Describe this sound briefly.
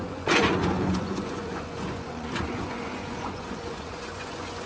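Hyundai crawler excavator's diesel engine running steadily while it loads brick demolition rubble into a steel dump-truck bed.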